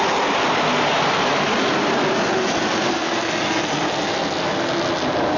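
A pack of dirt-track racing pickup trucks running at speed on the oval, their engines blending into a steady, dense drone.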